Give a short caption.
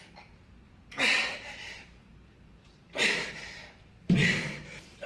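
A man breathing hard and forcefully under exertion.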